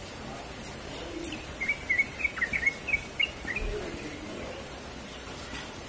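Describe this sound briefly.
Yellow-vented bulbul (trucukan) singing.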